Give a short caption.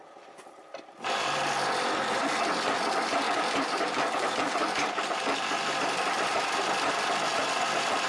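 A fading hum with scattered light clicks.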